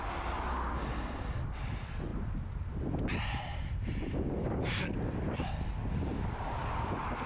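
Wind buffeting the microphone of a bicycle-mounted camera while riding, a steady rumble with a few short hissing swells.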